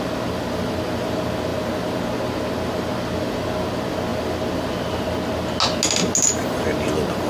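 A quick cluster of small, sharp clicks and taps of hard plastic on a workbench, about five and a half seconds in, over a steady low hum.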